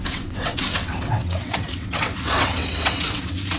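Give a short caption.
Small bags and wrappers rustling and crinkling as they are grabbed and handled in quick succession, over a steady low hum.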